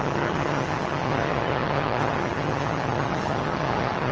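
Steady hum of city traffic rising from the streets below a high-rise balcony, an even rush of noise with no single vehicle standing out.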